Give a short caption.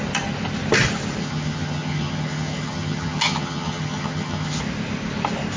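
Sharp metallic clinks and knocks, about six of them.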